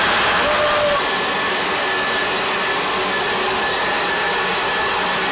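Leaf blower running at full speed, a loud steady rush of air with a faint whine in it, starting abruptly. Near the end the rush fades and the whine falls in pitch as the blower winds down.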